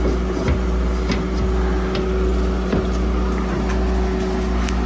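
Artillery M1 Pro 3D printer running through its startup routine: a steady fan and motor hum holding two even tones, with a few light clicks, the sharpest about three seconds in.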